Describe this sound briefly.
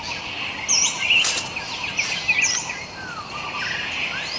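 Birds chirping and trilling without a break.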